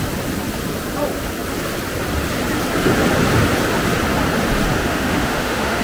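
Sea waves washing on a beach, with wind rumbling on the microphone; the wash grows louder about two and a half seconds in.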